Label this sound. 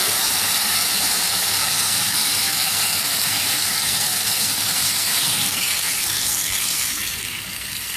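water tap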